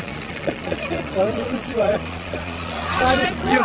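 People talking over street traffic, with a low steady vehicle engine hum under the voices that grows stronger in the second half.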